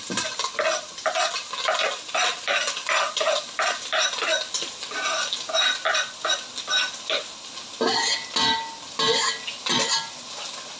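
Wooden spatula stirring and scraping meat, onion and garlic frying in an enamel pot, in quick repeated strokes over a light sizzle. About eight seconds in come three or four louder knocks.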